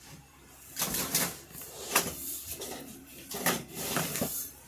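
Handling noise from a cardboard earbud box with a clear plastic window: rustles and clicks in several short bursts, the sharpest about two seconds in.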